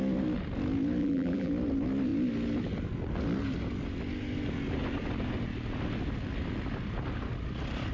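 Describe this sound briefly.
Motocross dirt bike engine running hard under riding load, its pitch rising and falling as the throttle is worked through the corners.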